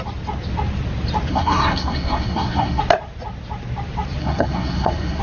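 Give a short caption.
A cleaver scraping scales off a fish on a wooden chopping board, broken by sharp knocks of the blade against the board at irregular intervals, about eighteen in all.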